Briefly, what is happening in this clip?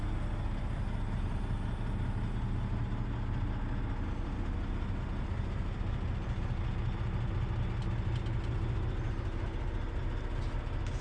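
Volvo A40D haul truck's six-cylinder diesel engine running steadily, heard from inside the cab.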